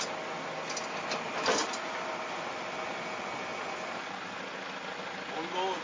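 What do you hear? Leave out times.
Kubota 44-horsepower tractor's diesel engine running steadily while the tractor backs up and couples to a wing harrow.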